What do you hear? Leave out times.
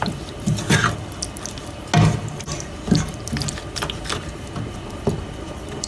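Wooden spatula stirring chicken pieces through a thick tomato-yogurt curry gravy in a pan: wet squelching, with irregular knocks of the spatula against the pan.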